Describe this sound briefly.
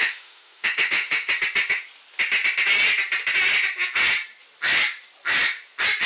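Hand-held duck calls blown in a calling contest.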